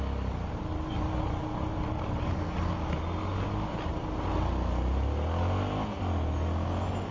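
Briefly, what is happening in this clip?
Police motorcycle riding through traffic, its engine and road noise running steadily.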